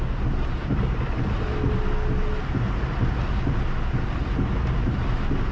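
Heavy rain on a moving car, heard from inside the cabin, over a steady low rumble of road and engine noise. A windscreen wiper sweeps across the glass near the end, and a short steady tone sounds once about one and a half seconds in.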